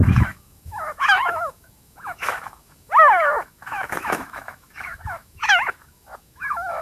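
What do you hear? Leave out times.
Grey francolin (teetar) calling.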